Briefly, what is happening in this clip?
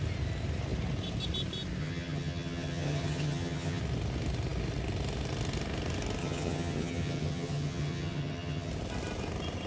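Steady, close road traffic, motorbike and car engines passing in a continuous low hum.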